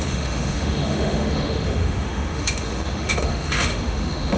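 Steady din of a busy street-food stall with background chatter. A few sharp metal clinks of cooking utensils come in the second half, the loudest about three and a half seconds in.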